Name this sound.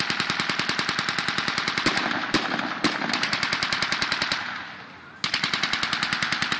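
machine gun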